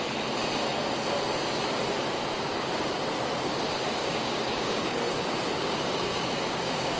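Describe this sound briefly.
Steady, even rushing background noise with no distinct events, the kind a running fan or air-conditioning unit makes in a workshop.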